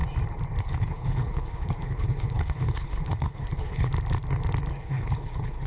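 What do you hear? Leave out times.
Wind rumbling loudly and unevenly on the microphone of a camera mounted on a road bike riding at speed, a constant low buffeting with a fainter hiss of road noise above it.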